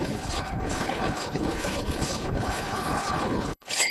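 A person's three long, high-pitched cries, each arching slightly and falling at its end, over a loud steady rushing noise. The cries come from a fallen snowboarder lying on the snow.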